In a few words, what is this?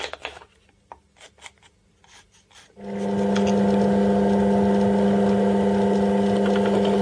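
woodworking tools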